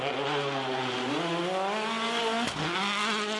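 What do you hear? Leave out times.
Citroën DS3 WRC rally car's turbocharged four-cylinder engine driven hard, its pitch climbing through each gear and dropping sharply on the shifts and lift-offs for the corners.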